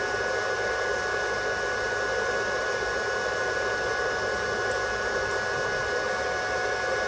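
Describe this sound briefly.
Steady machine whirring with a constant hiss and a few fixed high whining tones that never change.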